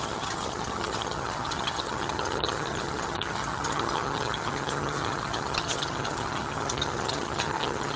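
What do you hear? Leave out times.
European badgers feeding at close range: small crunching and clicking sounds of chewing and rooting over the steady hiss of a trail camera's microphone.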